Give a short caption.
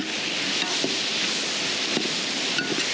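A metal ladle stirring onions and tomatoes in an aluminium pot, scraping and knocking against the pot a few times, over a steady rushing hiss.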